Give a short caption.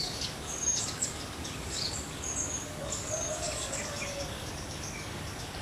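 Small flowerpecker birds calling: many short, sharp, high-pitched chirps and ticks.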